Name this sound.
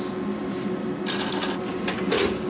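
bill acceptor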